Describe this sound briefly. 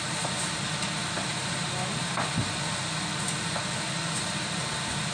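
Soy-sauce braise of chicken feet and pork simmering in a wok: a steady hiss with a few scattered bubble pops.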